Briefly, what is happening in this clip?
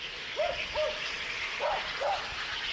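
A dog barking in short, sharp barks, scattered irregularly, some in quick pairs.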